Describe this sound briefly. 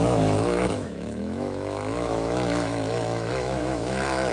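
Side-by-side UTV engine revving hard and unevenly, its pitch rising and falling over and over as it is throttled up a rough trail climb.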